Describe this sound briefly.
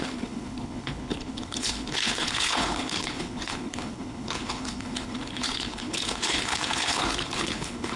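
Plastic wrappers of 2020 Panini Select Baseball trading-card packs being torn open and crinkled by hand.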